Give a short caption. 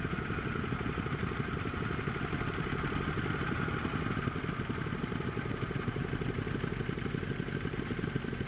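Single-cylinder diesel engine of a two-wheel walking tractor running steadily under load as it hauls a trailer of rice sacks through sticky mud.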